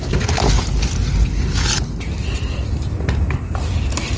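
Scissors snipping through eggplant stems, a few short sharp cuts with the loudest about half a second in, among rustling leaves.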